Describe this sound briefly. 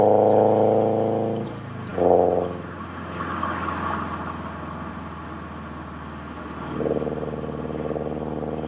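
Subaru BRZ's flat-four boxer engine with unequal-length headers giving it a rumble.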